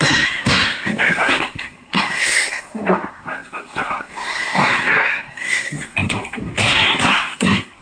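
Grapplers breathing hard and moving on judo mats, with scattered thumps and slaps, mixed with short spoken remarks.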